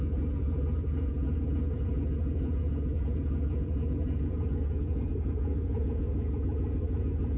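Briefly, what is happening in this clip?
Turbocharged 6.0-litre LS V8 being started: a few clicks.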